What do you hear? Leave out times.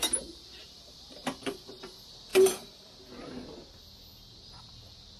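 Small objects being handled: scattered clicks and light knocks.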